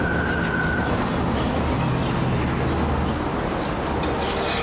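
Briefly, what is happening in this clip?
Clicks and scraping of hand work on the engine top.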